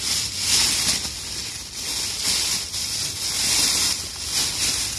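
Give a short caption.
Plastic bag rustling and crinkling in irregular bursts as gear is handled and rummaged through.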